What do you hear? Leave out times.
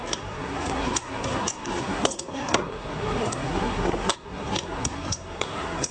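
Irregular clicks, clinks and knocks of metal router-fence parts being handled and adjusted on a router table, over a steady background noise.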